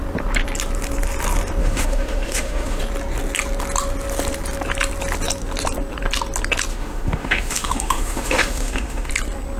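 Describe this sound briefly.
Close-miked mouth sounds of a person biting and chewing soft chocolate mochi: a dense run of quick, sharp wet clicks throughout.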